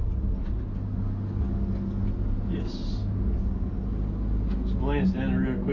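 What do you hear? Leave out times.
Diesel engine of a John Deere knuckleboom log loader running steadily under load, heard from inside the cab, as the boom and grapple swing and load logs.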